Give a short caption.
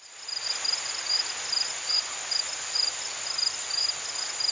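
A chorus of insects, crickets by the sound of it, chirping steadily.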